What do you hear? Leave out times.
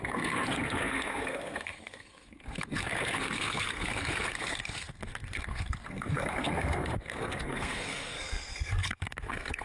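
Scuba diver's regulator underwater.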